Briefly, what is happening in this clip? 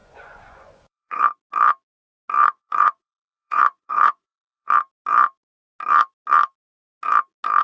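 Frogs croaking. First comes a run of loud, rattling croaks over a steady hiss.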